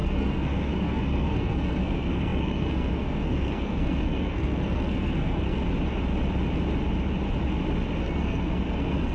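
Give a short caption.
Loud, steady road and engine noise inside a moving car, recorded by a dashcam's microphone: a constant low rumble with tyre hiss, and a few faint ticks.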